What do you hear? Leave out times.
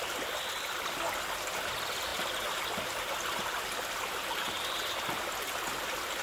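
Waterfall splashing onto rock: a steady, even rush of falling water.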